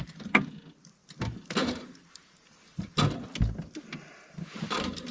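Wire racks of an electric smoker knocking and rattling against its metal cabinet as salmon are loaded onto them: a string of short clatters and scrapes with brief pauses between.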